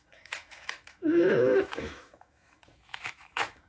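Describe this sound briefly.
Plastic 3x3 puzzle cube being turned by hand: scattered short clicks and clacks as its layers snap round.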